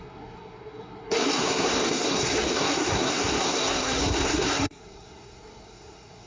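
A small motor running steadily and loudly, starting abruptly about a second in and cutting off about four and a half seconds in.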